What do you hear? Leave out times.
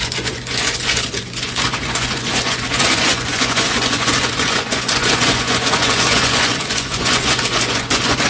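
Continuous crinkling and rustling of packaging, with many small crackles, as biscuit mix is added by hand to a stand mixer bowl; a faint steady low hum runs beneath.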